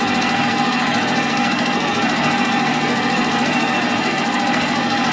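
YHM CF-310 CNC spring coiling machine running in production, coiling and cutting off 0.4 mm wire compression springs at about 830 a minute. The sound is a fast, even mechanical rhythm with a steady whine over it.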